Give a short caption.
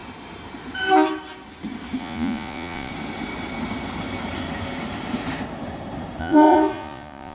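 WDM-3A diesel-electric locomotive, its 16-cylinder ALCO engine running, passing close by running light.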